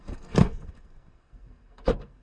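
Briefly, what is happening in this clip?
A duffel bag being put onto a car's back seat, rustling with several thumps.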